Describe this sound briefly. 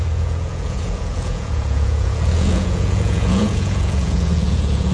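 Dune buggy engine idling.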